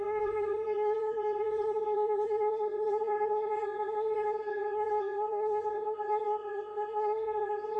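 A conch shell (shankh) blown in one long, unbroken, loud note, steady in pitch.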